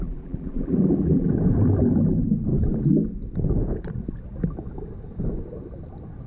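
Muffled underwater sound of sea water churning and bubbling around a submerged camera, with a louder surge of churning from about a half to two and a half seconds in, then a softer low rumble.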